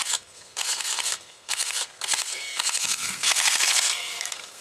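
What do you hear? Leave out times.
Airsoft electric rifles firing on full auto in a series of short, rapid bursts of clicking shots.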